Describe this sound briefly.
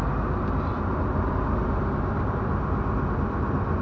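Fishing boat's engine running steadily while the boat is underway, a constant low rumble.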